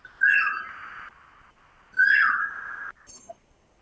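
Whiteboard marker squeaking across the board in two strokes, one about half a second in and one just after two seconds. Each is a high squeal over a scratchy hiss, lasting about a second.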